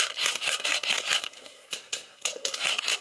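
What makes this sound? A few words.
airsoft gun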